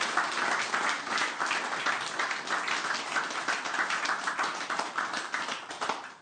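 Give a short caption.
Audience applauding.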